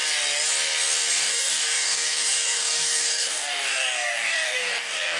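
Firefighters' portable power cutting tool running steadily as it cuts into a plastic pipe, with a dense hiss over the motor note. About three and a half seconds in, the motor's pitch glides downward as it slows.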